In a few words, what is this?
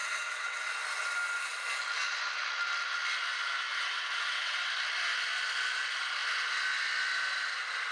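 circular saw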